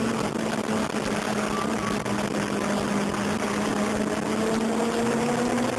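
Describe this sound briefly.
Sport motorcycle engine running at high revs, heard from the bike itself under a heavy rush of wind.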